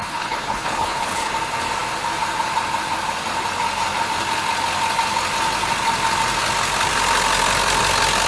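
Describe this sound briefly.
2000 Ford 7.3L Power Stroke V8 turbo diesel idling, with a steady high whine over the engine note, growing steadily louder.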